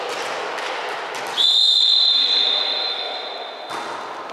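Volleyball referee's whistle: one long steady blast of about two seconds, starting about one and a half seconds in, the signal for the server to serve. Before it, a murmur of voices in the sports hall.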